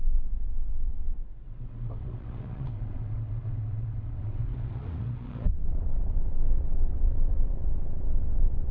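Car-audio SPL subwoofer system playing a steady, very deep bass tone loud enough to overload the microphone. It drops back to a lower level about a second in, then comes back at full force with a sharp click about five and a half seconds in.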